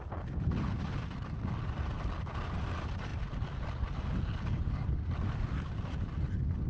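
Strong wind buffeting the microphone in a low rumble, over the steady hiss and scrape of skis running fast across hard, wind-packed snow while kite skiing.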